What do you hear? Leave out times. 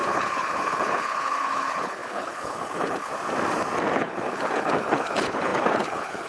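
Cat IT18B wheel loader's diesel engine running as the machine drives closer, growing steadily louder.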